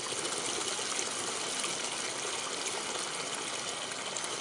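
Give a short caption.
Rain starting to fall.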